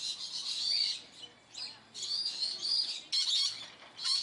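Rainbow lorikeets calling: a continuous run of shrill, high chattering calls, loudest about three and a half seconds in and again near the end.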